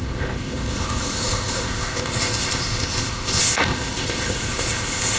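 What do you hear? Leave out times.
Fine felt-tip pen strokes scratching faintly on watercolour paper.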